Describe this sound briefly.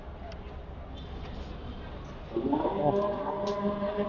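Low traffic rumble.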